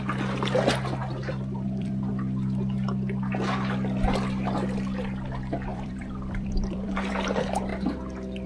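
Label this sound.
waves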